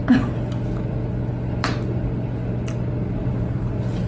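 A few sharp mouth clicks and smacks from eating close to the microphone. The loudest comes about a third of a second in and another near two seconds, over a steady low hum.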